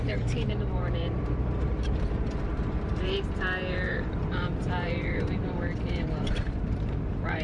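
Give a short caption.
Bus engine running, heard inside the cabin as a steady low drone whose pitch shifts a few times, with people's voices talking over it.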